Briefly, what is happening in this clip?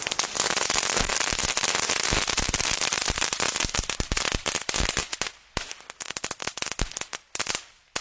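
A bundle of small Spider-Light crackling fireworks going off together.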